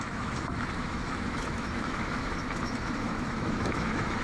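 Steady rushing ride noise from a Honda U-Be Cross electric scooter moving along a dirt path: wind buffeting the chest-mounted microphone over the rumble of its heavy-tread off-road tyres on the dirt, with a few faint ticks.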